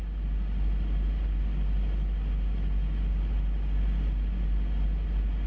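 Freightliner Cascadia semi truck's diesel engine idling, a steady low rumble heard inside the cab.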